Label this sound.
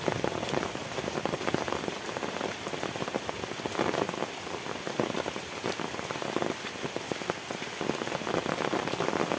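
rain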